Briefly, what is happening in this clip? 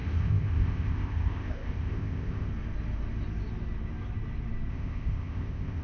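Scania OmniLink CK270UB city bus running, a steady low rumble of engine and drivetrain.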